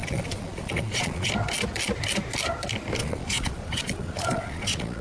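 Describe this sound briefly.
Ratchet wrench clicking in quick runs as it tightens the clamp nut on a car battery's positive terminal while the cable is reconnected.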